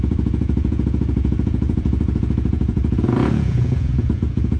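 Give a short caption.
Honda CBR150R single-cylinder engine running loud through a carbon-fibre Yoshi RS5 slip-on exhaust.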